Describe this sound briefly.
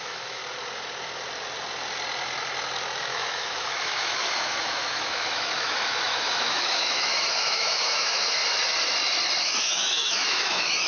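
An off-road vehicle's engine working hard, with a high whine that wavers up and down as the revs change.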